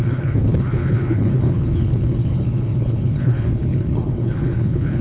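A steady low rumble, with a bird calling in short repeated calls of under half a second each, about five of them.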